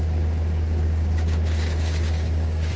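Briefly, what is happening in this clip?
Steady, loud low-pitched machine drone.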